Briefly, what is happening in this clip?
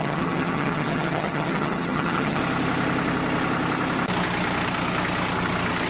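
A diesel engine idling steadily.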